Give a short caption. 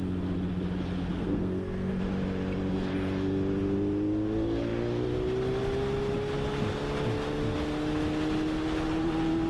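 Suzuki Hayabusa's inline-four engine on the move, with wind noise.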